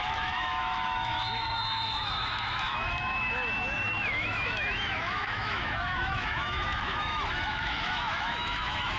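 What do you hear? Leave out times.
Crowd of spectators shouting and cheering, many voices overlapping at a steady level, with some held high shouts standing out.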